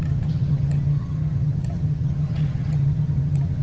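Steady low hum with a few faint clicks, typical of computer mouse clicks.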